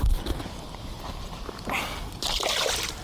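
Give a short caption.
Water sloshing and splashing as a small largemouth bass is landed, handled and let go at the edge of the pond, with low irregular rumbling and knocks of handling on the microphone.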